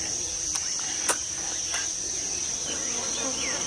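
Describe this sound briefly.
Tropical rainforest insect chorus: a steady high-pitched drone, with short rising and falling chirps scattered through it and a few sharp clicks.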